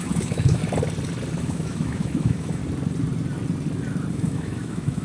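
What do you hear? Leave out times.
Many motorcycles and motorcycle-drawn rickshaw floats running slowly past in a column, a dense low rumble of small engines.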